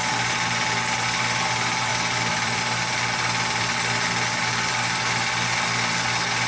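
Film projector running: a steady mechanical whirr with a low hum.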